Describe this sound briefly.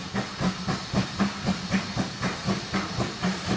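Steam locomotive hauling a train.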